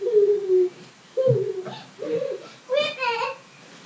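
A young child's high-pitched voice, four short wordless calls in a row.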